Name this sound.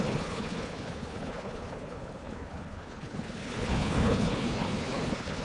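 ocean waves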